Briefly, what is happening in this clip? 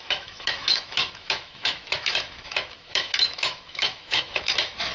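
Hand-cranked wooden automaton mechanism clacking as the crank is turned.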